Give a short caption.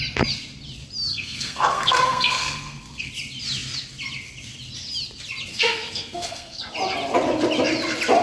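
A flock of chickens clucking and calling in short, scattered notes while they feed.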